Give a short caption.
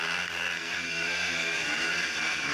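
KTM 450 SX-F dirt bike's single-cylinder four-stroke engine ridden through a concrete underpass.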